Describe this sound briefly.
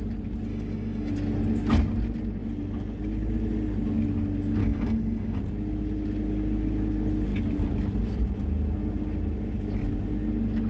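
Hyundai 140 wheeled excavator's diesel engine running steadily under hydraulic load, heard from the operator's cab, with a few sharp knocks as the bucket works the ground.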